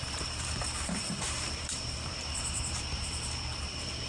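Crickets chirping steadily in a night-time outdoor ambience over a low, steady hum, with one sharp click a little over one and a half seconds in.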